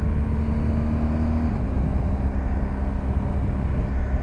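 BMW R 1250 GS boxer-twin engine running steadily under way, with road noise. The engine note falls a little about two seconds in.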